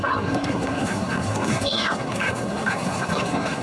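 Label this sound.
dog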